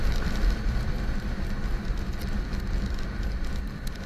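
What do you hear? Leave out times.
Wind rushing and buffeting over the camera's microphone on a motorcycle riding at highway speed in the rain, with the engine running underneath.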